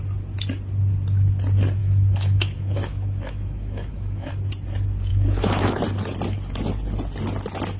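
Doritos tortilla chips being crunched and chewed close to the microphone: a run of short, sharp crunches, with a longer, denser burst about two-thirds of the way through. A steady low hum runs underneath.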